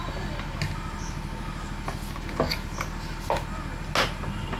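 A few sharp clicks and knocks as an inverter circuit board is handled and shifted on a wooden bench, the loudest near the end, over a low steady hum.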